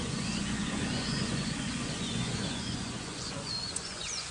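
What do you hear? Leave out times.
Wild birds calling: many short, overlapping chirps and whistles, some rising and falling.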